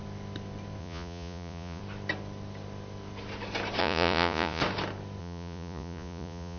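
A fork scraping round a metal frying pan as beaten eggs are stirred while they set into an omelette: a short run of quick scratching strokes at the start and another in the middle, with a few single clicks between.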